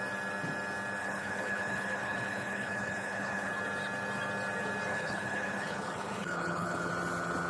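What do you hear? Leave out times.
An air compressor runs with a steady hum, feeding a spray gun that is spraying paint onto a truck cabin.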